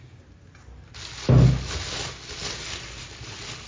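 Plastic bubble wrap crinkling and rustling as a car speaker wrapped in it is handled and set on the desk, starting about a second in, with a single thump at about a second and a half.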